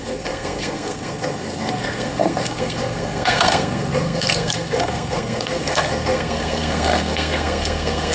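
Chef's knife clacking sharply twice on a plastic cutting board about three and a half seconds in, among lighter clicks and taps from handling and cutting a whole raw chicken.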